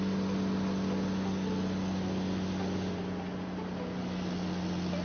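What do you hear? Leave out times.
Truck engine running steadily, a low even drone that does not change in pitch or level.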